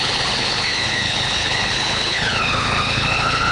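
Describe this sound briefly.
A small engine runs steadily.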